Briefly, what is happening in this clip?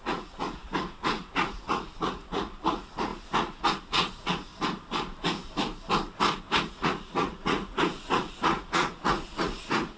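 GWR 'Castle' class 4-6-0 steam locomotive working slowly under a heavy load, its exhaust beating in a steady, even rhythm. The beats grow louder as it draws near.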